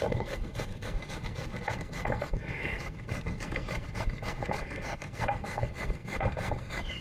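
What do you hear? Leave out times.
Chayote being grated by hand on a grater: repeated short rasping strokes, fairly faint.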